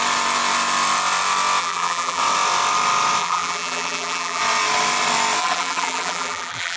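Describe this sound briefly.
Corded drill driving a 6-inch hole saw into a school bus roof.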